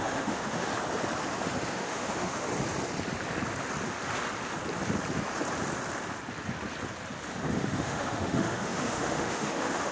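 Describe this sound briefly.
Water rushing and splashing along a sailboat's bow as it moves through the sea, with wind buffeting the phone's microphone.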